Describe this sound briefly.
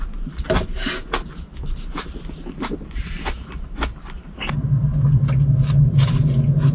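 Chopsticks clicking and chewing.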